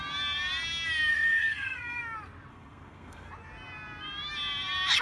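Domestic cats caterwauling in a face-off: long, drawn-out, wavering threat yowls. One fades out about halfway through and another rises near the end, followed by a sudden loud harsh hiss.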